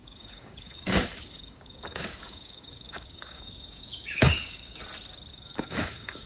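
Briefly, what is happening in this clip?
A blade hacking through ferns and brush.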